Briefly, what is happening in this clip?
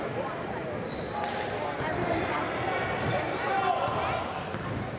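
Basketball bounced on a hardwood gym floor during a free throw, over the talk of spectators echoing in a large gym, with short high sneaker squeaks throughout.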